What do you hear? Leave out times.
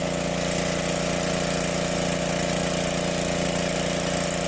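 Small engine-driven water pump running steadily.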